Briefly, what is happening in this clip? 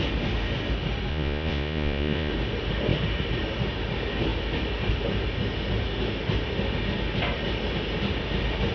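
Gujarat Sampark Kranti Express coach running at speed, heard at an open doorway: a steady rumble and rush of wheels on the track.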